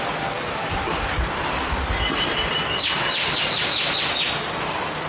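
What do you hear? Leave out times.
A bird calling.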